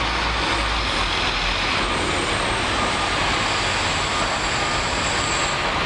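Diesel engines of hi-rail maintenance trucks running steadily: a constant low rumble under an even rushing noise.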